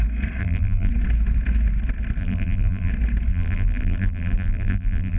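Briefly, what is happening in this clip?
Wind buffeting the microphone of a bike-mounted action camera over the tyre rumble and frame rattle of a mountain bike riding a dirt and leaf-covered trail.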